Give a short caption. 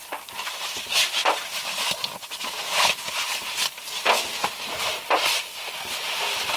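Irregular drops of rain tapping on a Volkswagen Beetle's roof and body, heard from inside the car.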